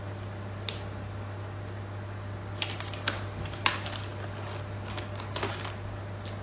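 Plastic marker pens clicking and clattering as a hand sorts through a pile of them: one sharp click about half a second in, then a run of lighter clicks and knocks. A steady electrical hum underneath.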